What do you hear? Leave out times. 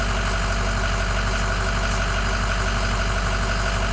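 Smittybilt 2781 12-volt single-piston air compressor running as it inflates a Ford F-350's dually tire to about 80 psi, over the truck's engine idling.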